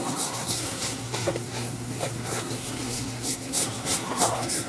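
Pencil scratching on paper in quick, repeated sketching strokes, a light hiss with each stroke several times a second.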